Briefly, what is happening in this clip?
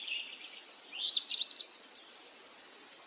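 A chorus of many birds chirping and calling at once.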